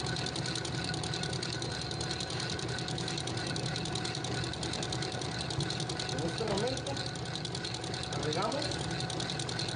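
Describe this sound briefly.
Electric mixer motor running steadily, beating egg whites for a meringue frosting, with a constant hum.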